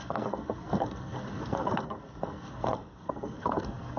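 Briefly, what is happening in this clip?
Road noise from a moving road vehicle: engine and tyres give a steady low rumble.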